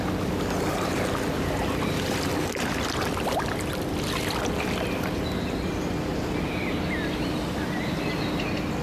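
Pontoon boat moving across floodwater: a steady wash of noise with a low, even hum underneath, and a sharp knock about two and a half seconds in.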